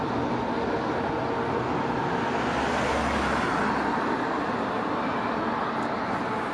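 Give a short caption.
Steady road traffic.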